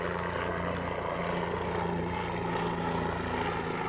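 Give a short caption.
Bell OH-58D Kiowa Warrior helicopter flying past, its rotor and turbine running steadily.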